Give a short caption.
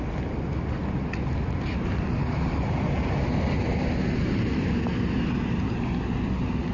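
Wind buffeting the microphone outdoors: a steady low rushing noise.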